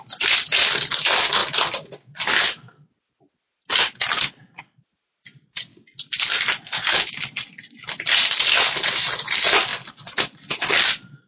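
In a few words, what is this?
foil wrapper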